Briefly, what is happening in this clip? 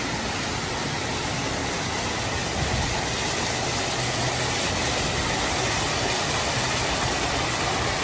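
A steady low rumble of traffic under the continuous splash of a fountain's water falling into its pool.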